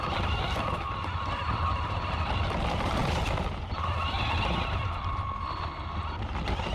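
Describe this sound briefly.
Hosim RC truck's electric motor and drivetrain whining as the throttle comes and goes, over the rumble and rattle of the chassis and tyres bouncing across a dirt track, heard from a camera mounted on the truck.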